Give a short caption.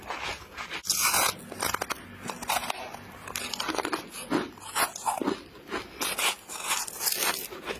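Someone biting and chewing chunks of refrozen freezer frost close to the microphone: a rapid, crisp run of crunches with short pauses.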